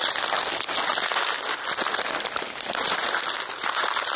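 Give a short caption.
Hands crumpling and pulling at a taped brown kraft-paper parcel: continuous crinkling and crackling of the paper and tape as it is worked open.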